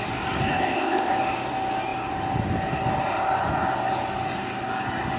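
Distant train running: a low rumble with a steady whine held throughout.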